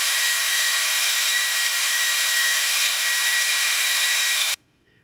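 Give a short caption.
MDF spoilboard sliding and scraping across the steel table frame of a CNC router in uneven strokes.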